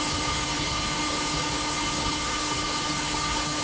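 Steady electrical hum over a faint hiss, holding several fixed tones without change.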